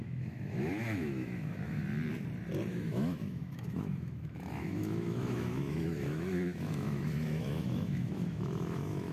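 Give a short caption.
Motocross dirt bike engines revving up and down as they race around the track, the pitch rising and falling without a break.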